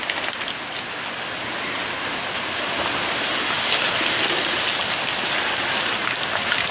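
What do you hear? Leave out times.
Loose shale scree sliding and clattering under boots and trekking poles on a steep descent: a steady hiss of shifting stones with many sharp clinks of stone on stone.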